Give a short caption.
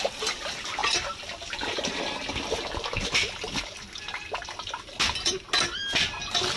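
Water splashing and pouring as small river fish are washed by hand in a steel pot and rinsed in a plastic basket under a stream of water.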